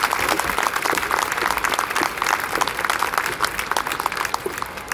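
Audience applauding, faint, with the clapping thinning out and dying away near the end.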